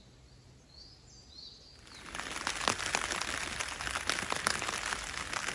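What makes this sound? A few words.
rain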